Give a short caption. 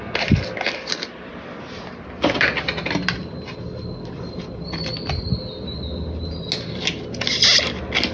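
Clear purple slime being pulled out of its plastic tub and squeezed by hand, making irregular sticky crackling and popping clicks.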